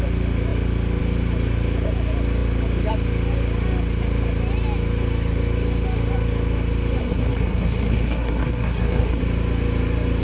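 Small engine of an open multi-row passenger cart running steadily at an even speed while the cart drives along, heard close up from on board.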